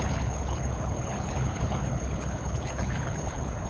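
Shallow stream water running, with irregular splashing and sloshing as hands rummage in the water along the streambed.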